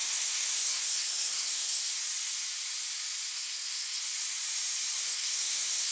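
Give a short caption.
A steam locomotive venting steam in a loud, steady hiss, with no exhaust beats.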